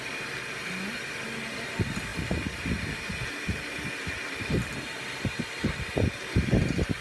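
Electric hand mixer running with a steady motor hum and whine as its beaters churn a thick, creamy ice cream mixture in a ceramic bowl. Irregular low thuds join in from about two seconds in and grow more frequent near the end.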